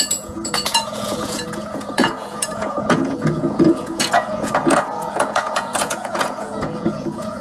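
Chrome 22-inch Escalade wheel clanking and clicking as it is set on a tire-changing machine's turntable and the center cone and locking shaft are fitted through the hub. Some knocks ring briefly, over a steady low hum.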